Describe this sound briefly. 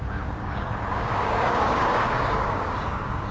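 Outdoor street ambience fades in from silence.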